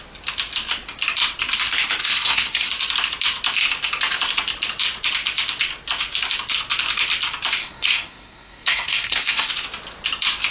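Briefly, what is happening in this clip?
Typing on a computer keyboard.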